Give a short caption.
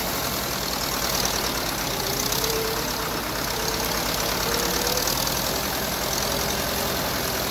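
Tractor engine running steadily as it pulls through deep floodwater, with water churning and splashing against the big tyres.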